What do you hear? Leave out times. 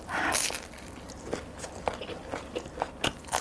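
A person biting into crusty bread filled with pork pâté.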